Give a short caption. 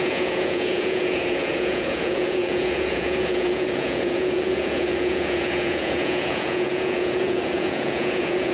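Airliner engines running steadily, a constant hum with a steady droning tone that holds level throughout.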